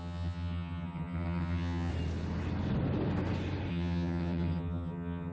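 Diesel freight locomotive running as a train passes: a steady low engine drone that swells about two and a half seconds in and shifts slightly higher in pitch near the end.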